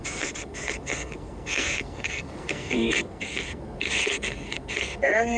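Ghost-box (spirit box) app on a phone sweeping through radio noise: choppy bursts of static, several a second, broken by brief snippets of a voice about two and a half seconds in and again near the end.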